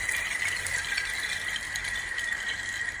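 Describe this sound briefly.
Ice thrown onto a frozen loch skittering across the ice sheet: a faint, steady rattling hiss with a thin high ring held throughout.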